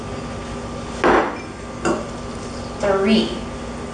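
A ceramic bowl knocks sharply against a stainless steel mixing bowl about a second in, with a brief ring, followed a second later by a fainter knock.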